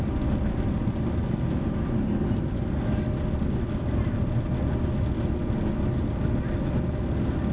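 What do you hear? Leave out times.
SeaBus passenger catamaran underway, its diesel engines running steadily: a loud low drone with a few steady hum tones above it.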